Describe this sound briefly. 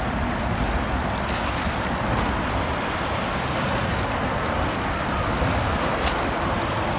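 Wind buffeting the microphone with a low, uneven rumble over a steady wash of sea water, with a few faint ticks.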